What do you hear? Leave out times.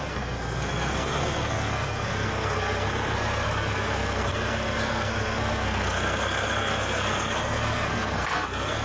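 Compact farm tractor's engine running steadily.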